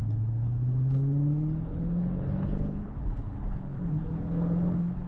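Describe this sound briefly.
Dodge Challenger SRT Hellcat's supercharged 6.2-litre HEMI V8 heard from inside the cabin under way, still on its stock intake. The engine note holds fairly even.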